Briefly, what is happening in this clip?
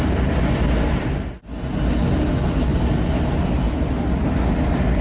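Shinkansen bullet train running at speed, heard from inside the passenger car as a loud, steady low rumble.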